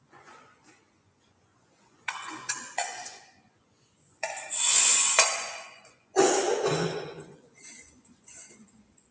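Metal thurible (censer) clinking as it is handled for the incensing: its chains and lid knock against the bowl, a run of sharp ringing clinks that starts about one and a half seconds in, is loudest around the middle and thins out near the end.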